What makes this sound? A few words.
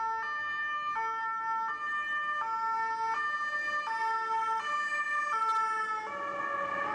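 siren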